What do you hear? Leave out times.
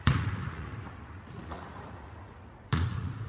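Basketball banging off a gym wall and bouncing on the hardwood court: several sharp bangs that echo in the hall.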